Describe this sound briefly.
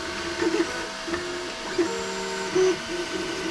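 Anycubic FDM 3D printer running a print: its stepper motors whine in short tones that hop in pitch as the print head moves, over a steady fan hum.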